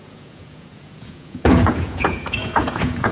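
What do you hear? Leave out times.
A hushed hall while the server sets up.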